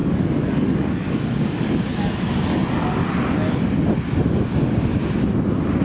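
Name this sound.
wind noise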